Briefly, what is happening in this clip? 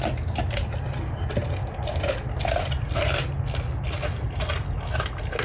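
A Doberman chewing and biting a raw pork bone with meat on it: a run of irregular crunches and clicks, over a steady low hum.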